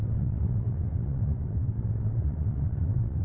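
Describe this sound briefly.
Steady low running rumble of a Eurostar high-speed train heard from inside the passenger carriage at speed.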